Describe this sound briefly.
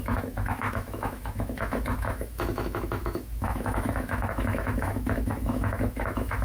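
Continuous fast typing on a Xinmeng M67 65% gasket-mount aluminium mechanical keyboard with lubed TTC Silent Bluish White silent linear switches and PBT doubleshot keycaps: quiet, dampened keystrokes in a dense, steady stream.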